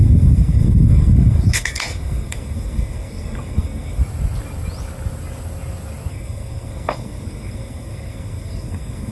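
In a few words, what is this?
drink can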